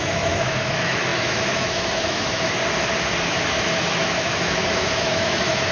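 Steady din of stone-factory machinery running, an even hiss-like noise with a faint constant hum-tone through it.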